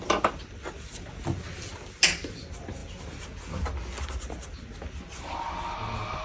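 Paintbrush brushing and dabbing on watercolour paper: light scratchy strokes, with a few small taps and one sharp click about two seconds in.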